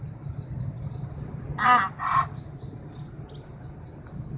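Egyptian goose goslings peeping in a quick, continuous high-pitched stream. About two seconds in, an adult Egyptian goose gives a loud, harsh two-part call.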